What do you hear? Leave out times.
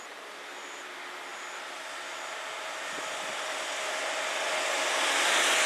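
A motor vehicle passes close by unseen.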